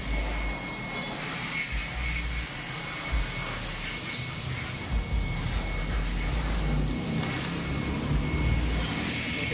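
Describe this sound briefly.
Steady machine noise from the workshop: a rushing air sound with a high, steady whine over an uneven low rumble.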